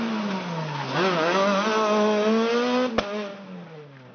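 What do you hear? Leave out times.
Rally cars at full throttle on a loose-surface stage, in three passes one after another. Each engine revs up and drops again over and over as it shifts gear and lifts off. The first car is a Peugeot 207 S2000 and the last an Opel Corsa.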